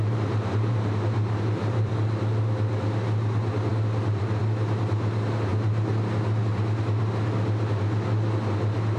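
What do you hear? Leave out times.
Cold-lab refrigeration and ventilation machinery running steadily: a strong, constant low hum with an even hiss of moving air over it.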